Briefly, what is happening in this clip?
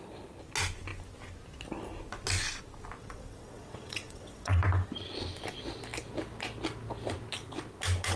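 A person eating: chewing and crunching mouthfuls of food, with a steel spoon clinking and scraping against steel plates in irregular sharp clicks.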